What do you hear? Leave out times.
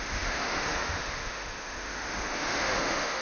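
Wind-driven lake waves washing onto the shore, with strong wind buffeting the microphone.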